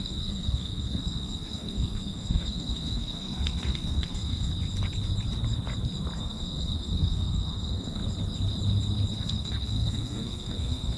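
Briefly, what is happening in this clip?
Crickets chirping in a steady, high-pitched chorus over low background noise, with faint scattered clicks.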